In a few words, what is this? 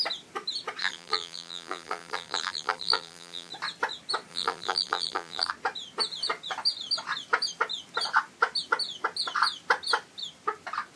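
chickens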